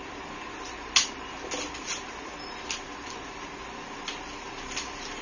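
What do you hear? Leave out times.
Light clicks and knocks of a fishing landing net being handled and opened out, scattered irregularly.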